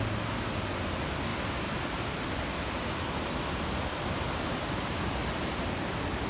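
Ocean surf breaking along a sandy, rocky beach: a steady, even wash of noise with no separate crashes standing out.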